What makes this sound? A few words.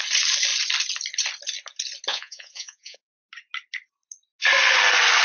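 frying egg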